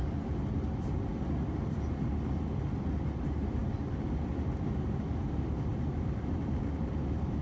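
Airbus A320 cabin noise while climbing after takeoff: a steady, loud, low rumble of the engines and rushing air heard from inside the cabin, with a faint steady hum above it.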